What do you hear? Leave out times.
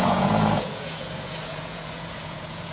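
Vehicle engine running steadily at low speed.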